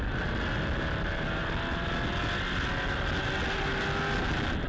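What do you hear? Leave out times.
Race truck's engine running hard through the laps, heard from inside the cab.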